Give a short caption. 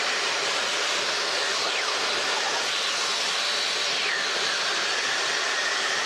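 Steady cabin noise of a light helicopter in flight: an even rush of engine, rotor and wind noise.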